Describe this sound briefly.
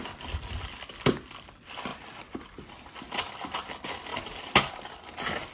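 Tissue paper crinkling and rustling as a hand pokes at the paper covering plastic cups on a punch board.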